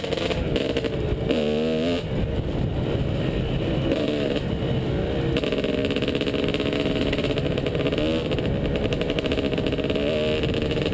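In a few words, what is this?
motorcycle engine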